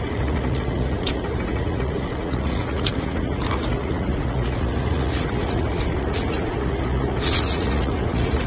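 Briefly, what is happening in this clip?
Eating sounds: a plastic spoon clicking and scraping against a plate, with chewing, over a steady low hum.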